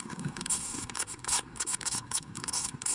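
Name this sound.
bolts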